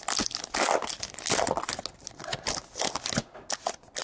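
A stack of baseball trading cards being handled and flicked through: an irregular run of rustles and sharp snaps, loudest about one and one and a half seconds in.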